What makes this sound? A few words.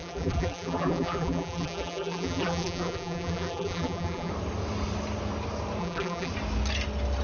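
excavator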